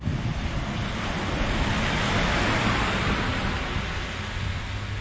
Sound effects > Vehicles
A bus passes by
Passing, bus-stop